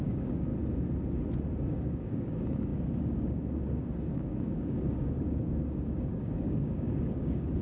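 Steady jet engine and airflow noise inside an airliner cabin, deep and even, with the engines at climb power shortly after takeoff.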